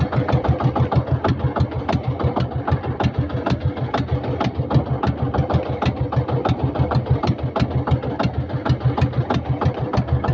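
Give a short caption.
Small fishing boat's engine running steadily at constant speed, with a rapid, even firing beat.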